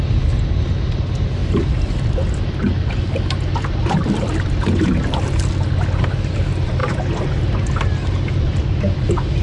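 Low steady hum of an outrigger boat's engine running at low revs, with a few scattered light knocks and clicks.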